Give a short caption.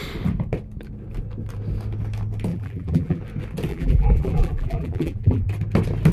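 Three-week-old Goldador puppies moving about in a plastic whelping pool, their claws tapping and scrabbling on the plastic floor and blankets in many small irregular clicks, over a steady low hum.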